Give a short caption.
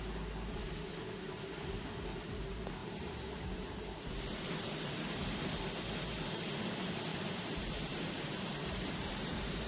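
Steam sterilizer hissing steadily.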